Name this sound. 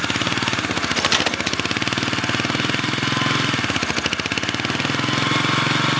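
loader engine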